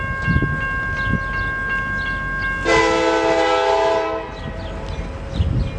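Train air horn sounding one chord blast of about a second and a half, about two and a half seconds in, over a low rumble. Before the blast, a steady high two-note tone.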